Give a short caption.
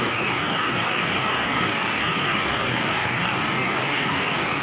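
Small waterfall splashing down a rock face and cascading over boulders into a pool: a steady rush of falling water.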